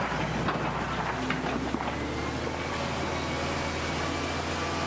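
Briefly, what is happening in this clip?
Heavy diesel engine of a wheel loader working steadily under load as it pushes stone, with a whine that rises and falls in pitch.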